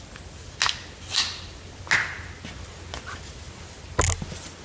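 Four sharp clicks and a few faint ticks as a copper-clad circuit board and its vinyl-backer transfer paper are handled, the paper being peeled off the board.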